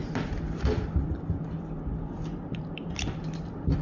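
Small plastic clicks and scrapes as the mouthpiece of a Spec vaporizer is handled and pulled off its body: two sharper clicks in the first second, then a few faint ticks. A steady low hum runs underneath.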